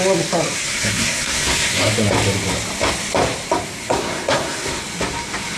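Spoon stirring chopped onions and tomatoes in an aluminium kadai, scraping through the food and knocking on the metal pan several times in quick, sharp clinks, over a light sizzle of frying.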